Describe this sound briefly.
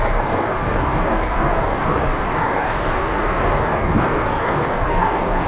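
Steady tyre and wind noise from a vehicle rolling slowly along a gravel road.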